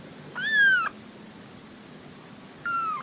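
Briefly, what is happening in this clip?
Very young kitten mewing.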